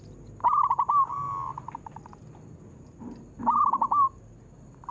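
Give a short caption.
Zebra dove (perkutut) cooing: short, ringing, arched notes.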